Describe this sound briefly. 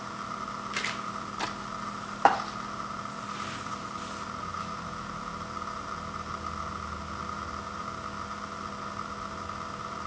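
Steady background hiss with a faint constant hum.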